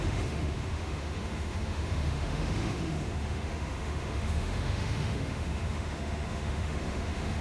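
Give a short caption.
Scania R500's 13-litre inline-six diesel idling steadily. It is heard first from inside the cab.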